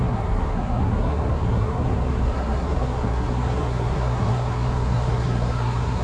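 Cessna 150's four-cylinder Continental O-200 engine and propeller running steadily in flight, heard from inside the cabin as an even, loud low drone.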